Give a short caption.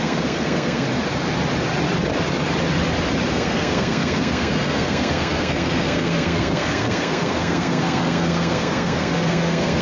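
Structural-drying air movers running together: a steady rush of blown air with a low steady hum.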